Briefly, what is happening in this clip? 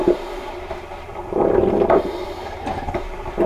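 Old Farberware electric coffee percolator perking hard, which the owner calls a very aggressive percolation.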